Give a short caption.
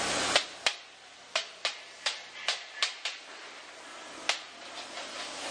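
Metal strikes on a steel gas-cylinder body clamped in a welding fixture.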